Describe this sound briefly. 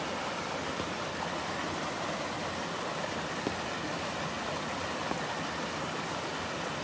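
Mountain stream sliding down a sloping rock slab in a low slide waterfall, a steady, unbroken rush of water.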